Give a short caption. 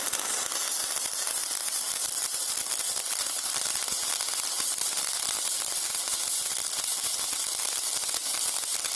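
Stick-welding arc of a 3.2 mm SuperTIT Fin rutile (6013) electrode on steel at 125 A.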